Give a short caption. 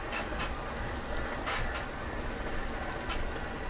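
Automatic plastic-film screen-printing machine running: steady mechanical noise of the film web rubbing over steel rollers.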